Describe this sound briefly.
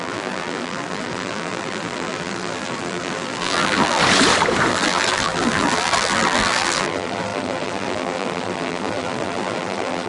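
Mountain stream rushing over rocks.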